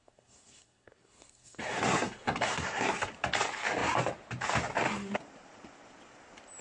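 Footsteps crunching in deep snow, a dense run of crackling crunches that starts about one and a half seconds in and stops about four seconds later.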